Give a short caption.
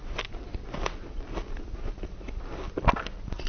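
Soft shaved ice coated in matcha green tea powder being bitten and chewed up close.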